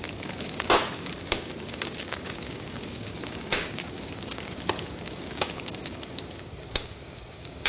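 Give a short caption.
Wood logs burning in a fireplace: a steady hiss of the fire with frequent sharp crackles and pops, and a handful of louder snaps scattered through.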